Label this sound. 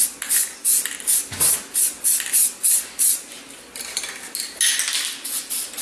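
spray paint can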